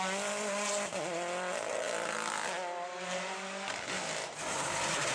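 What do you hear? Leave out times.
Mini RRC rally car's turbocharged four-cylinder engine at full throttle, its pitch climbing and dropping again and again as it shifts up, brakes and accelerates out of tight bends.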